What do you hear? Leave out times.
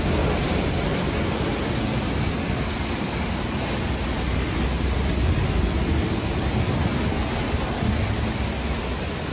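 Istobal M'Start rollover car wash in its brush-wash stage: rotating brushes swishing over a wet car amid spraying water, with a steady machine hum underneath.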